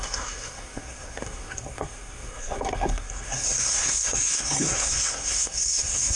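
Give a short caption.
A hooked fish splashing at the surface as it is drawn into a landing net.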